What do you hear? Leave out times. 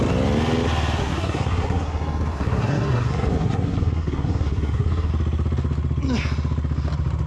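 Dirt-bike engines idling and running at low revs in a slow, tight crawl: the Beta 200RR's two-stroke engine and a Honda trail bike just ahead. A steady low rumble.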